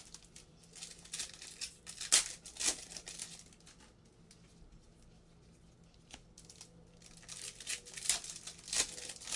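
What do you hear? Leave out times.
Foil wrappers of basketball trading card packs being torn open and crinkled by hand, in three bouts of tearing and rustling with sharp crackles.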